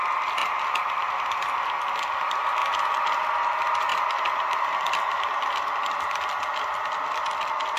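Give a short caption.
Model train running along the layout's track: a steady whir with dense, rapid clicking and rattling of the coaches' wheels over the rails and joints.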